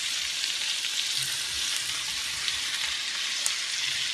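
Sliced onions and green bell peppers sautéing in a square nonstick skillet: a steady sizzle with a few faint crackles.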